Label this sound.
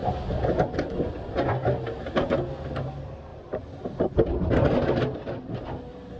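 excavator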